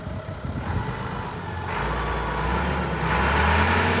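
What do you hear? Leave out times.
Diesel engine of a Kalmar DC 7.5-600 forklift truck running, revving up briefly a few times.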